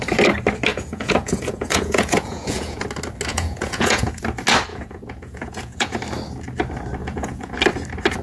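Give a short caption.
Irregular clicks and knocks of a Dirt Devil Dynamite Plus vacuum's parts being handled and pushed together during reassembly, a part that won't seat.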